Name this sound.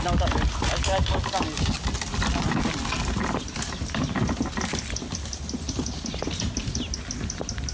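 pig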